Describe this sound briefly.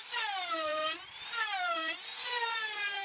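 Handheld electric trim router cutting along the edge of a wooden tabletop. Its high whine dips and recovers over and over as the bit bites into the wood.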